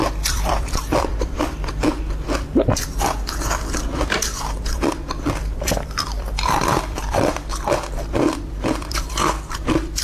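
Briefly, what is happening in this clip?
Close-miked biting and crunching of frozen green-topped ice cubes, many crisp crunches in quick succession as the ice is chewed.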